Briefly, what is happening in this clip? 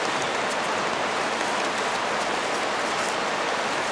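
Steady, even hiss of outdoor background noise, with a few faint ticks.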